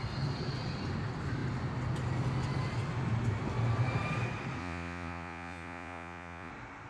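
City street traffic: a passing vehicle's low rumble swells to its loudest about four seconds in, then fades, over a steady hiss.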